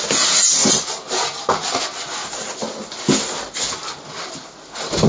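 Polystyrene packing pieces rubbing and scraping against each other and the cardboard box as they are lifted out. There is a loud scratchy rub about half a second in, then a few light knocks.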